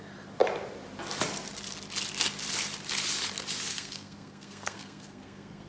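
Crinkling and rustling of a white protective bag being pulled off a phone, in quick crackling bursts lasting a few seconds, after a single knock about half a second in.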